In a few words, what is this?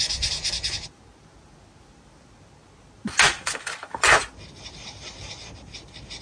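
marker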